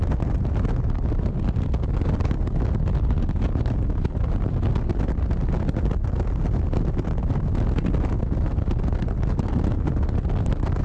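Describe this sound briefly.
Steady wind rushing over a motorcycle-mounted camera's microphone while riding at road speed, with the motorcycle running underneath.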